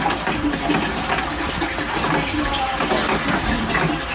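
VCR mechanism clicking and ticking as a VHS tape threads and starts playing after Play is pressed: irregular small clicks over a low hiss, with a sharper click right at the start.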